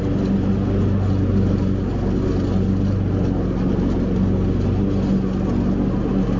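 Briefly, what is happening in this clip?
Cub Cadet zero-turn mower engine running at a steady speed, a constant even-pitched hum.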